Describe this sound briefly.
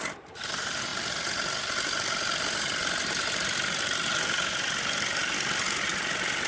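Gouge cutting into a spinning wooden vase blank on a wood lathe: a steady scraping hiss of shavings coming off, broken by a few short pauses.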